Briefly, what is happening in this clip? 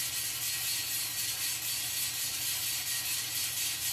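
A small machine's motor hums steadily.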